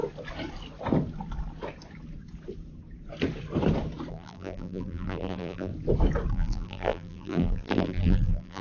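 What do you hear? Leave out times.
Fishing boat on open water: water slapping against the hull in irregular thuds and splashes, over a steady low hum.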